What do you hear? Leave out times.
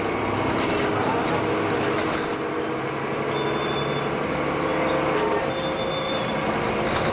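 Cabin sound inside an Alexander Dennis Enviro400 double-decker bus on the move: the engine and drivetrain run under a steady rumble of road noise, with whines that rise, hold and fall in pitch as the bus speeds up and slows down.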